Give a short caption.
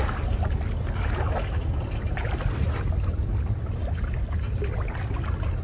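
Muddy water sloshing and splashing in irregular surges as a person wades through it thigh-deep. A steady low rumble runs underneath.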